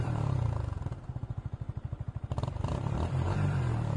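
A Yamaha R15M's 155 cc single-cylinder engine, breathing through a homemade exhaust made from a spray can, is revved twice on the stand. It drops back from a rev to a pulsing idle about a second in, then rises again and holds until near the end.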